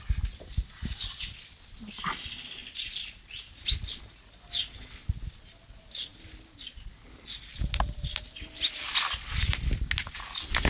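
Outdoor rural ambience: faint short high bird chirps over a steady high-pitched whine. From about seven and a half seconds in come several sharp, loud clicks.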